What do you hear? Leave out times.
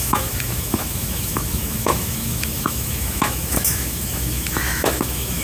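Tennis balls being struck with rackets and bouncing on a clay court in a feeding drill: a dozen or more sharp pops at an uneven pace, some loud and close, others fainter from the far end of the court.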